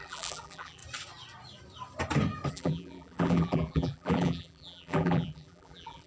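Heavy 15-inch speaker cabinets knocking and thudding against each other and the concrete floor as they are shoved into place side by side. One loud knock comes about two seconds in, then a quick run of heavy thuds over the next two seconds.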